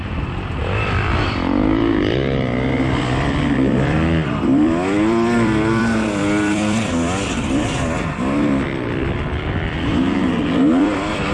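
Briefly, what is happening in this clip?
Dirt bike engine being ridden hard on an enduro trail, its pitch rising and falling over and over with the throttle and gear changes.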